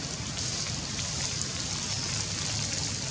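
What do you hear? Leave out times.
Light rain falling through tree leaves: a steady hiss with scattered sharp drip ticks, over a steady low rumble.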